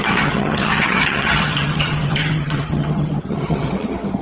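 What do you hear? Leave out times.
A bifold closet door pulled open.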